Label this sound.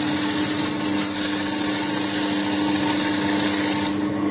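wood lathe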